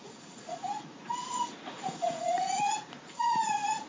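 Four-week-old puppy whining: a few high, thin squeaks, one drawn out and rising for about a second in the middle.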